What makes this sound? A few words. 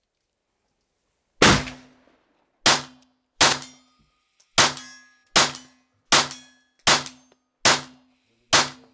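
pistol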